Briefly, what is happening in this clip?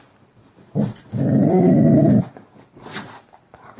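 Dog growling.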